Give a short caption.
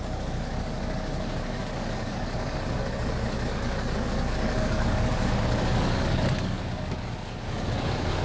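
Heavy diesel engine running steadily.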